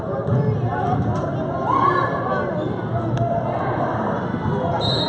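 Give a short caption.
A basketball being dribbled on a gym floor in a large, echoing hall, under the steady chatter of spectators.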